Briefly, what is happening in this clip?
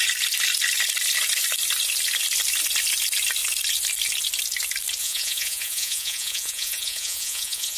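Batter-coated cauliflower florets sizzling and crackling in hot deep-frying oil, loudest just after they go in and slowly dying down as the bubbling settles and the florets turn crisp.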